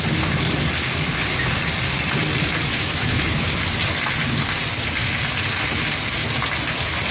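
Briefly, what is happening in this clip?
Heavy rain pouring down steadily on trees and roofs, a dense unbroken hiss.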